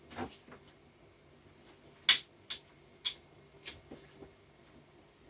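A handful of sharp clicks and knocks from things being handled in a kitchen, the loudest about two and a half seconds in, then smaller ones, over a faint steady hum.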